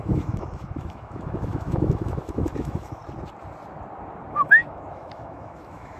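Irregular dull thumps of footsteps on grass, with wind buffeting the microphone. About four and a half seconds in comes a short, high, rising squeak in two parts.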